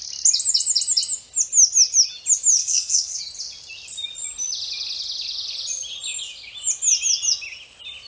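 Songbirds singing in woodland: repeated series of quick, high, falling chirps, with a fast buzzy trill about four and a half seconds in.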